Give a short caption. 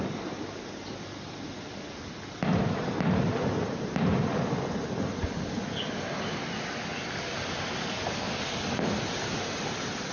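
Daytime fireworks shells bursting overhead.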